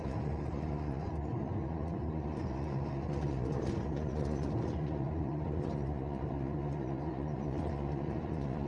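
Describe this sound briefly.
Inside a moving truck's cab: the engine runs steadily under continuous road noise, with a steady hum and light scattered rattles.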